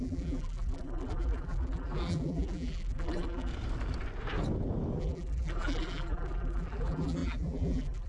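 Wind buffeting the microphone and a mountain bike's tyres rolling over dirt on a run through dirt jumps, with several louder surges along the way.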